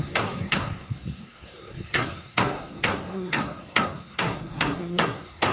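Hammer blows on metal in a steady rhythm, about two and a half strikes a second, each ringing briefly, with a pause of about a second early on before the hammering resumes.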